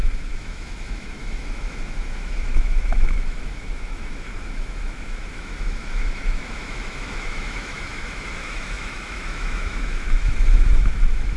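Rough surf washing up the beach, with wind buffeting the microphone in a low, uneven rumble that swells around three seconds in and again near the end.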